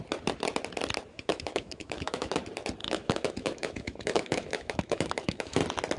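Many consumer fireworks and firecrackers going off at once: a dense, irregular crackle of pops and bangs, with one heavier bang under half a second in.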